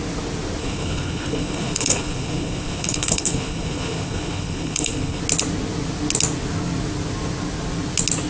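Computer mouse clicking: a handful of sharp clicks, some in quick pairs and one short run of several, over a steady low hum of room and computer noise.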